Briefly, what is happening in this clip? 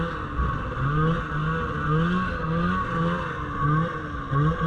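1979 Arctic Cat Jag 3000 snowmobile's two-stroke engine racing.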